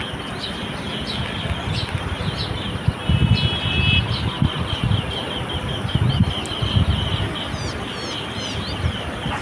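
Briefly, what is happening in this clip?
A flock of green bee-eaters calling: runs of short, high chirps repeated in quick trills.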